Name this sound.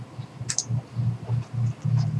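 computer mouse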